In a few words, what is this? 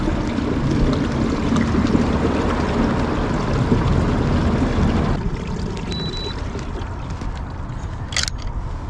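water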